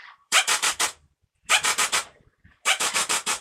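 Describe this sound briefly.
Hand ratchet wrench clicking in about ten short bursts of rapid clicks as it is worked on the truck's wheel hub, with two longer stretches of rubbing, scraping noise between them.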